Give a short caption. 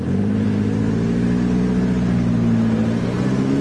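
Vehicle engine running steadily.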